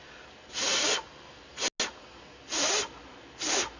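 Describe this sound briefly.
Short puffs of breath blown on a hot hard drive circuit board to cool it.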